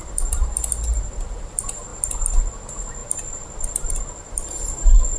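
Light, irregular clicks and taps of a stylus writing on a pen tablet, with a faint steady high whine underneath.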